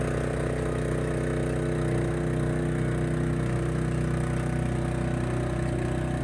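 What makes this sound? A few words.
small engine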